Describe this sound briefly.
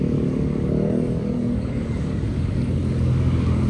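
City street traffic passing close by: motorcycle and car engines running and revving, their pitch rising and falling as they go past.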